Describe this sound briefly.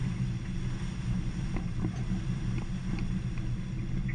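Vehicle driving along a rough gravel dirt road: a steady low engine and tyre rumble with frequent small clicks and knocks from the stony surface.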